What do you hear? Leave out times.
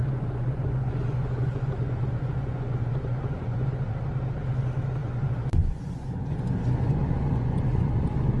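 Steady road noise of a car driving, heard from inside the cabin with the windows closed: a low hum of engine and tyres.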